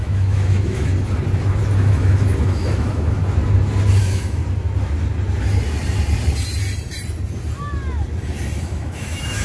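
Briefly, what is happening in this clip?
CSX coal train's hopper cars rolling past at close range.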